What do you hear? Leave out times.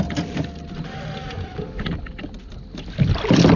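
Irregular knocks and thumps against the kayak and its gear as a big blue catfish is landed and hauled aboard.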